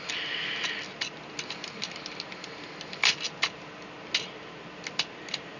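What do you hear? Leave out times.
Hard plastic parts of a Transformers figure clicking, tapping and scraping as they are worked by hand, with the tabs being pushed toward their cutouts.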